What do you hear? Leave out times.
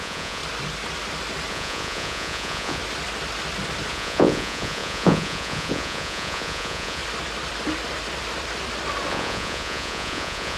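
Rushing water in a canal lock, swelling and easing, over the slow, even beat of the narrowboat's traditional Petter McLaren B2 diesel engine.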